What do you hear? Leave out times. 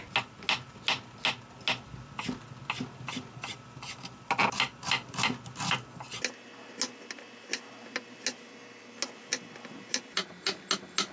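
Chef's knife slicing mushrooms, garlic and green chili on a wooden cutting board.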